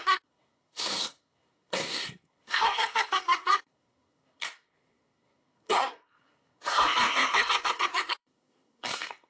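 A man's voice making loud, exaggerated vocal imitation noises: short separate bursts, several of them broken into rapid stuttering pulses, with silent gaps in between.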